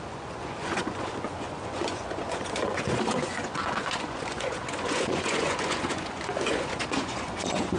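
A new wheel hub assembly unpacked from its cardboard box: cardboard and plastic bag rustling, with scattered short knocks and clicks as the part and box are handled and set down on concrete. The sharpest clicks come near the end.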